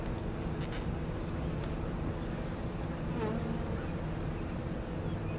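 Honey bees buzzing in a steady low hum around an opened package of bees.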